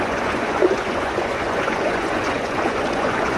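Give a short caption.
A rocky mountain stream rushing and splashing over boulders.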